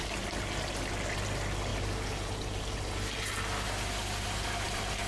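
Thinly sliced potatoes frying in plenty of olive oil in a pan: a steady sizzle.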